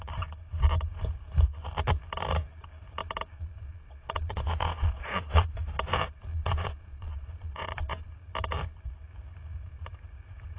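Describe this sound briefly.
A windsurfer under sail, heard from a camera mounted on the rig: a steady wind rumble on the microphone, with water slapping against the board and frequent sharp knocks and rattles from the rig.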